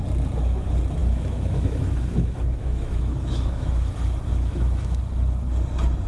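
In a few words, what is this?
boat engine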